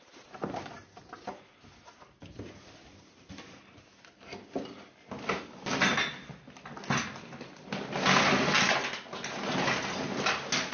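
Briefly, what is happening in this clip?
A cardboard box being handled and a heap of plastic cooling fans with their wires tipped onto a wooden tabletop and rummaged through.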